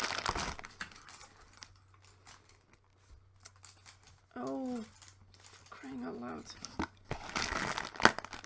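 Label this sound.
plastic bag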